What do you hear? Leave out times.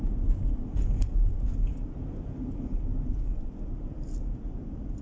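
Driving noise inside a moving car's cabin: a steady low rumble of tyres on asphalt and engine, with a few faint clicks.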